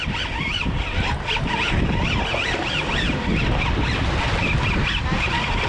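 Wind rumbling on the microphone over the sound of a boat at sea, with a string of short, wavering high-pitched squeals.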